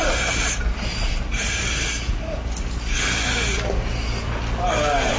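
Hard breathing from exertion through a firefighter's breathing-apparatus mask, each breath a hiss about every second and a half. A muffled voice is heard near the start and again near the end.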